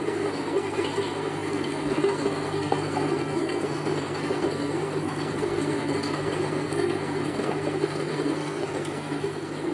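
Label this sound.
water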